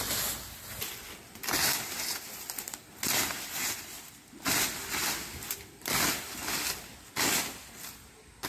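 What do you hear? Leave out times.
A long-handled billhook, its blade fixed to a pipe handle, slashing through weeds and brush.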